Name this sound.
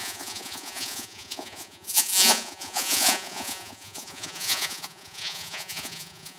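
velcro strap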